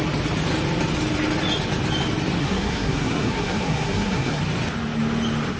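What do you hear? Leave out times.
Vegetables stir-frying in a hot wok: a steady sizzle and burner noise, with the metal spatula scraping and clinking against the wok now and then.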